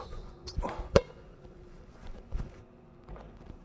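A man's short 'uh, uh' murmurs, then a single sharp knock of a basketball about a second in, followed by a quiet stretch with faint footsteps on the hardwood court.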